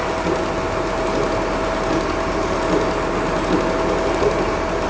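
Steady mechanical hum with one constant high tone held underneath, and a few faint knocks from the large steel sculpture being handled.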